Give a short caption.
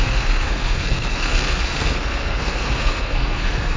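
Steady road and wind noise inside a moving car: a low rumble with a hiss over it.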